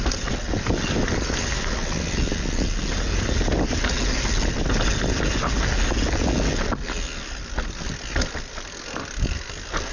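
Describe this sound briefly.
Mountain bike riding down a rough, rocky trail: tyres rolling over dirt and rock with a low rumble, and the bike clattering with frequent sharp knocks as it takes hits.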